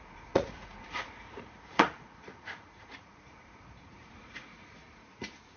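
A cardboard cereal box knocked about and scraped as a cat pushes its head inside and paws at it: scattered sharp taps and knocks, the loudest about one second and one and a half seconds in.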